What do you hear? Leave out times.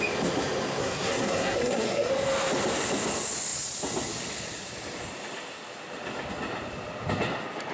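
JR Central 211 series electric train pulling out of the station. Its motor whine rises steadily in pitch as it accelerates, and its wheels click over the rail joints.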